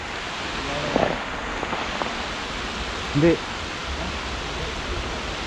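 A steady outdoor rushing hiss, with a single short spoken word about halfway through.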